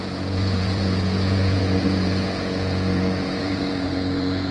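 Outboard motor of a small speedboat running at speed as it passes, a steady engine drone over the rushing of its wake; loudest about two seconds in, then easing slightly as the boat moves off.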